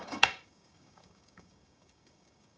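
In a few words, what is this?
root combing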